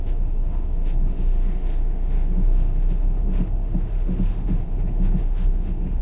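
Car interior noise while driving slowly over an unpaved lane: a steady low engine and road rumble, with a few short knocks near the middle.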